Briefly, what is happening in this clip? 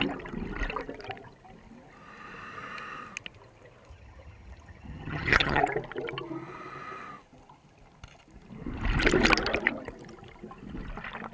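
Scuba diver breathing through a regulator underwater: a burst of exhaled bubbles.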